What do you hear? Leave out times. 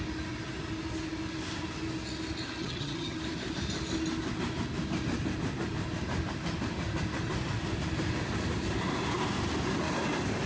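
Herzog ballast gondola cars of a freight train rolling past at steady speed, their steel wheels rumbling and clicking on the rails, with a steady low hum underneath.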